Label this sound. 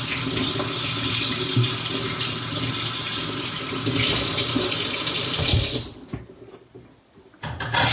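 kitchen faucet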